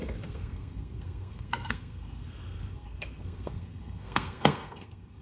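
A metal utensil knocking and scraping against a frying pan and dishes, with a few sharp clinks, the loudest two about four and a half seconds in.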